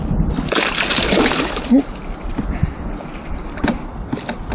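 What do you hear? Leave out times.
Water sloshing and splashing beside a canoe as a hooked brook trout is brought to a landing net.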